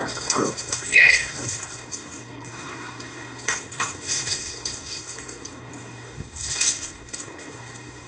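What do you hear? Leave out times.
Pet dogs at play, whining in short wavering sounds.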